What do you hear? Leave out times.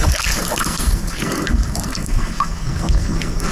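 Water splashing and scattered small clicks around a kayak while a hooked fish is played near the surface.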